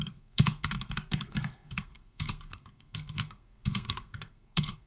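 Typing on a computer keyboard: a run of irregular keystrokes with a few short pauses.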